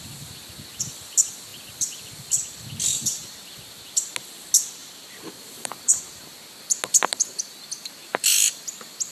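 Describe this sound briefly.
Outdoor bush ambience: scattered short, high bird chirps over a faint steady insect buzz. A few sharp clicks cut in.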